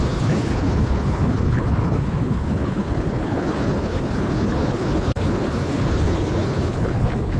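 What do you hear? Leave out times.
Ocean surf breaking and washing over the sea rocks just below: a steady rush of white water.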